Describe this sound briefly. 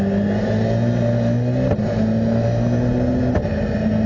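BMW E21's M42-based 2.0-litre four-cylinder racing engine with individual throttle bodies, heard from inside the cockpit at high revs under hard driving.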